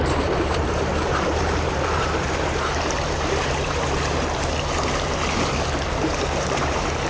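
Shallow creek water flowing steadily over rocks and riffles.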